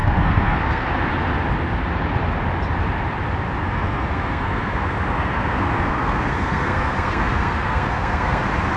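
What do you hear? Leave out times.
Wind buffeting the microphone: a steady low rumble that rises and falls.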